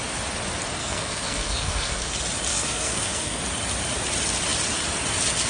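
Outdoor ambience: a steady hiss with a few faint high chirps and a brief low rumble about one and a half seconds in.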